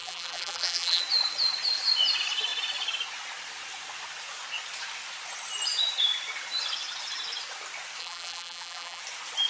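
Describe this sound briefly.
Birdsong from a Japanese robin and a blue-and-white flycatcher singing nearby.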